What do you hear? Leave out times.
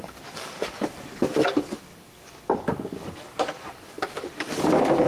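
Hand pruning shears snipping the roots off cured garlic bulbs, a few sharp snips, between stretches of crackly rustling as the dry, papery outer skins are rubbed and peeled off.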